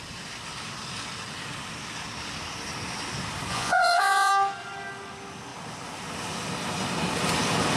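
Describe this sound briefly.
Electric passenger train sounding a two-tone horn.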